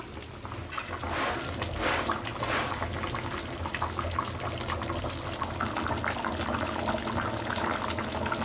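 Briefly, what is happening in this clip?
Steady running, trickling water, dotted with small clicks.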